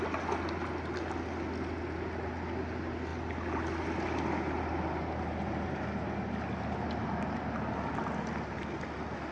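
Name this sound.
stream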